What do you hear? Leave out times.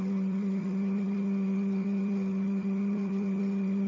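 220 V sewing-machine universal motor, with a drill chuck on its shaft, running near top speed at about 10,000 to 11,000 RPM, its speed edging up: a loud, steady hum with a high whine above it.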